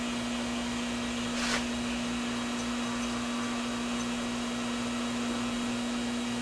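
Metal lathe running with a steady, even motor hum at one pitch while a single-cutter chamfer tool held in a tailstock drill chuck is fed against the end of a small spinning part. A short hiss comes about one and a half seconds in.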